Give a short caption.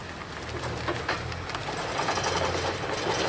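A telehandler's engine runs steadily.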